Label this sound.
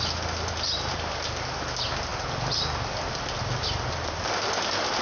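rain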